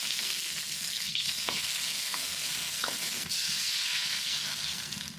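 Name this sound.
chopping and frying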